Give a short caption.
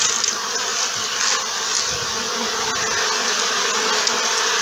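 Honeybee colony humming faintly and steadily, a large cluster of bees on exposed comb.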